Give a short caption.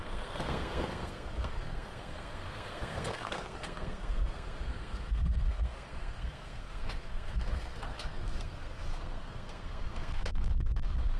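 Off-road vehicle engine running.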